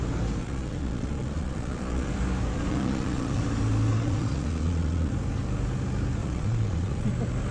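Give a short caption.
VW Käfer buggy's air-cooled flat-four engine running under load while the buggy drives through deep sand.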